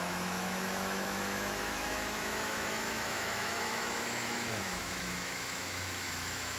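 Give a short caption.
BMW Z4 sDrive20i's turbocharged four-cylinder engine at full throttle on a chassis dynamometer: two long dyno pulls, the engine note climbing steadily through a gear each time, with a high whine rising alongside.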